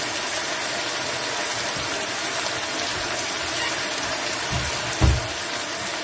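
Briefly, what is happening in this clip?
Chicken and bell pepper fajita filling simmering in a frying pan, a steady sizzling hiss.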